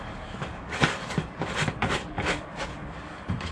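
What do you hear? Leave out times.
Plastic oil-filling jug and its hose spout being handled and capped: scattered light plastic clicks and knocks.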